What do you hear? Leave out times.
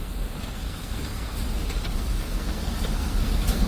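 Cargo van driving on a wet road, heard from inside the cab: a steady low engine and road drone with tyre hiss.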